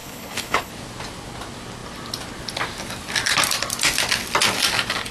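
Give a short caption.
Scattered light clicks and knocks.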